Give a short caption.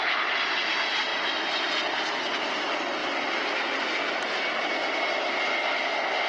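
Boeing 777's twin turbofan engines on final approach passing low overhead: a loud jet rush with a whine that slowly drops in pitch.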